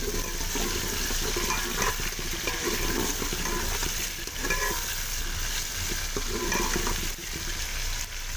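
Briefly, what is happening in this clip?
Chicken, onions and potato cubes frying in oil in a metal pot, sizzling steadily.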